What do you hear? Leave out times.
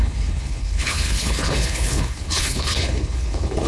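Pages of a large photobook being turned and handled by hand: a few short, soft paper swishes and rustles.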